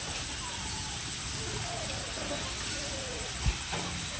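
Steady background hiss with faint, short whining calls that bend in pitch, and a single dull bump about three and a half seconds in.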